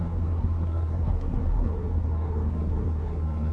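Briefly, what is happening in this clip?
Volkswagen Golf GTI Performance Pack's turbocharged four-cylinder engine, heard from inside the cabin, launching from launch control and accelerating hard.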